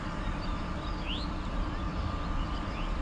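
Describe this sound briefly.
An Indian Railways WAG-7 electric locomotive, coupled with a dead WAG-9, hauling a container freight train slowly from a distance: a steady low rumble with a faint hum, growing a little louder as it nears. A few bird chirps sound over it.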